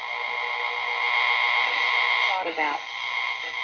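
Zenith Trans-Oceanic H500 tube radio being tuned between stations: its speaker gives a steady hiss with high, whistling interference tones. A brief warbling snatch of a voice comes about two and a half seconds in.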